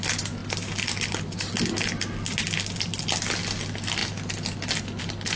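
Small plastic packet crinkling and crackling as it is handled and pulled open by hand to get a small adapter out: an irregular run of crackles and light clicks.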